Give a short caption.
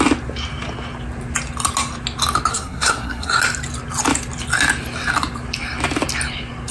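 Chewing and mouth sounds of people eating popsicles and fresh blackberries: irregular small smacks and clicks, with short pauses between.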